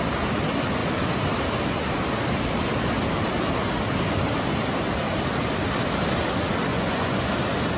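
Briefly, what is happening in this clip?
A flood-swollen river rushing fast and turbulent in a flash flood.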